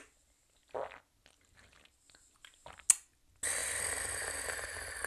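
A man swallows a shot of soju, then lets out a long, breathy throat-clearing exhale of about two seconds: the harsh "kkhaa" after a strong drink. A short sharp click from the mouth or glass comes just before the exhale.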